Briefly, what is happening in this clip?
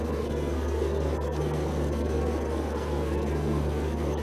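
WDP-3A diesel-electric locomotive pulling a passenger train out of the station with a steady low engine drone, as double-decker passenger coaches roll past close by with faint clicks.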